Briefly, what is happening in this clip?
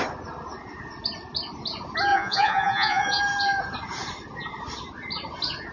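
Birds chirping in quick runs of short notes.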